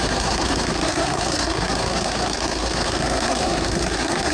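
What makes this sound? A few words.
diesel engine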